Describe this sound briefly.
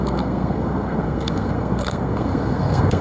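Cats eating from plastic bowls, with scattered short clicks of chewing at irregular intervals over a steady low background rumble.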